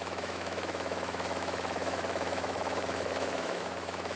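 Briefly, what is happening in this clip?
Helicopter noise: a steady, even hum of rotors and turbine engine.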